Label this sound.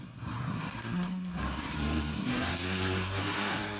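vehicle engine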